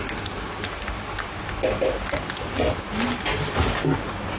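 Clear plastic parts bags crinkling and rustling as model-kit parts are handled and sorted in the box, a series of short irregular crackles and light clicks, several louder ones in the second half.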